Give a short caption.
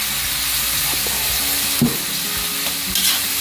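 Fried kueh tiaw rice noodles sizzling in a hot pan as they are stir-fried, the spatula clicking and scraping against the pan now and then.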